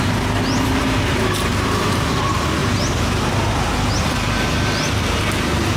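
Outdoor ambience: a steady low rumble with short, high, rising chirps about once a second.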